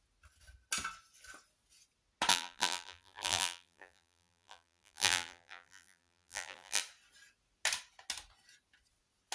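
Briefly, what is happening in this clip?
Hard plastic marble-run pieces being handled and pushed together: irregular clicks and clatter.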